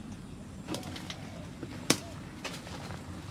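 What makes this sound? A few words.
rooster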